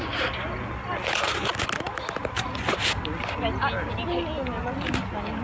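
People's voices talking, with a quick run of sharp clicks and knocks in the first half and a steady low rumble underneath.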